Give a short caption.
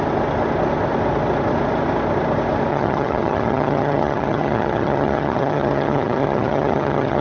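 Heavy vehicle engine running steadily under load, from the container forklift or the truck.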